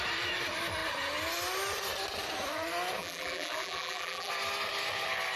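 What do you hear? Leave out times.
Drift cars sliding through a corner in tandem, engines revving up and down hard against the limiter over a haze of spinning, squealing tyres.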